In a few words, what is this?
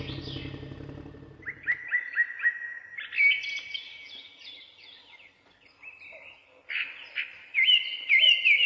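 birds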